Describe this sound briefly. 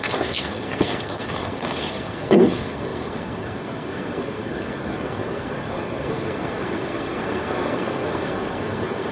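Wooden beehive parts being handled.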